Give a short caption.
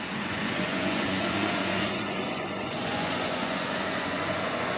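Isuzu Erga city bus pulling away.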